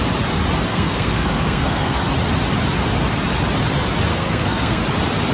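Steady outdoor hiss with a thin, high insect trill pulsing evenly through it.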